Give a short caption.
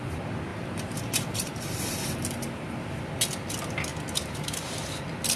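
Aluminium foil stretched over small glasses being pierced with a knife tip and wooden ice-cream sticks pushed through it: scattered crinkles and light clicks, some of glass and metal, at irregular intervals.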